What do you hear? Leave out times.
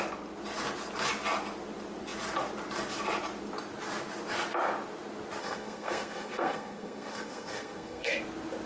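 Kitchen knife slicing lemons on a wooden cutting board: a series of irregular short knocks and cuts.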